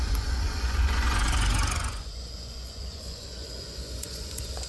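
A low rumble for the first two seconds, then quieter. Near the end, cumin seeds dropped into hot oil in a steel kadhai start to crackle and pop with sharp scattered clicks.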